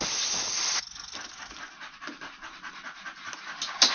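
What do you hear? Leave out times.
A dog panting.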